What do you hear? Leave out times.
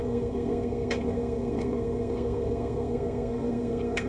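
Close-miked eating sounds: chewing with scattered short clicks and smacks from the mouth and fingers. A steady low hum runs underneath and is the loudest constant sound.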